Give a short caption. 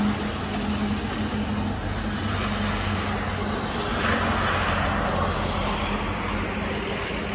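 Diesel engines of a Caterpillar 313C hydraulic excavator and a small crawler bulldozer running steadily, swelling several times as the machines work under load.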